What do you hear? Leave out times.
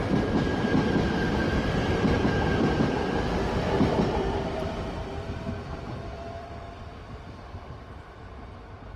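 JR East E3 series Tsubasa mini-shinkansen train running past on the conventional line, with a steady high whine and wheels clicking over rail joints.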